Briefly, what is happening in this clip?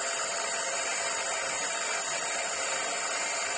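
Interskol angle grinder with a cutting disc running at full speed and cutting steel, a steady high whine.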